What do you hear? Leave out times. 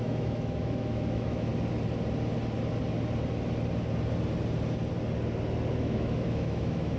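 Light aircraft engine and propeller droning steadily, heard from inside the cabin.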